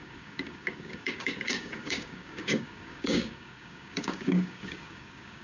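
Plastic clicks and ticks of a rear wiper blade being slid and pressed onto a VW Golf 7's rear wiper arm: a string of small irregular clicks, a sharp louder click about three seconds in as the blade snaps into place, and a duller knock a second later.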